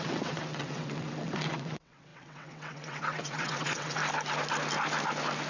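A sled dog team passing close by: dogs panting as they trot, with many quick footfalls on packed snow, building up as the team draws near. The sound cuts out abruptly about one and a half seconds in and comes back gradually.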